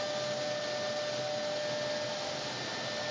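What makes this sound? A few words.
CNC router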